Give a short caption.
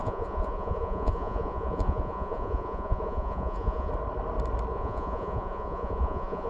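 Road bike riding on an asphalt path, heard from a handlebar-mounted camera: a low wind rumble under a steady hum, with a few sharp clicks and knocks.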